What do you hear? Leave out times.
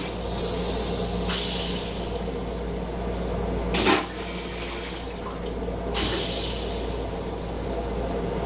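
Steady rumble of a Metro-North M7 commuter railcar running, heard inside its small restroom.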